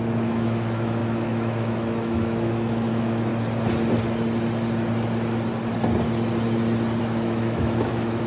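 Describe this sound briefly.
Steady electrical hum of a Meitetsu 2200 series electric train standing at the platform, an even stack of low tones from its running equipment, with light station noise and a few faint clicks over it.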